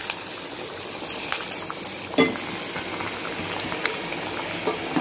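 Sambar, a thick lentil and vegetable stew, boiling in a pot at a full boil, with scattered bubbles popping; one louder pop about two and a half seconds in.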